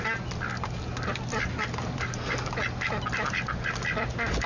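Ducks quacking over and over, short harsh calls several times a second, over a steady low hum.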